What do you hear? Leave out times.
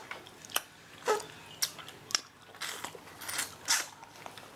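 Close-miked eating of fried chicken: crunching and chewing heard as a rapid, irregular series of sharp crackly clicks.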